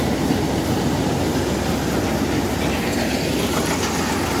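Kubota DC-105X rice combine harvester running under load while cutting standing rice: a steady diesel engine drone overlaid with dense mechanical clatter from the header and threshing machinery.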